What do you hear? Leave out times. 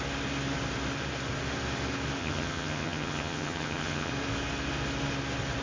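Motorboat engine running steadily under way, holding a constant pitch and level throughout.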